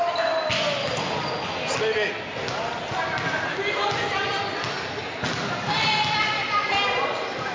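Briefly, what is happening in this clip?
Indoor volleyball being played in a large echoing gym: the ball bouncing on the hardwood floor and being struck, with players and spectators calling out and chattering.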